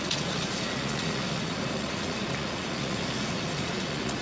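Truck engine idling steadily, a low hum heard inside the cab, with one short click just after the start.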